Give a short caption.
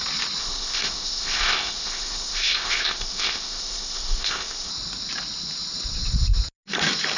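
Steady high-pitched drone of insects in the forest, with scattered light clicks and knocks of bamboo poles and strips being handled and fitted together.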